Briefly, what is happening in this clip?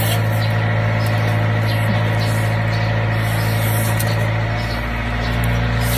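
Steady low machine hum with a constant pitch, like a motor or engine running without pause.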